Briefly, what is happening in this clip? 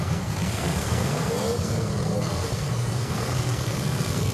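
Engines of a field of demolition derby stock cars running together, many revving up and down over one another in a loud, steady din.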